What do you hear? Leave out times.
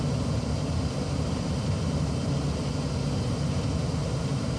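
1995 Tempstar SP80 gas furnace running with its gas burners lit and the draft inducer fan going.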